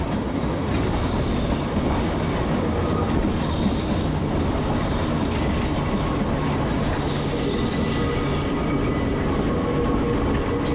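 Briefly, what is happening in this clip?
Manx Electric Railway tramcar running along the line: a steady noise of wheels on rails.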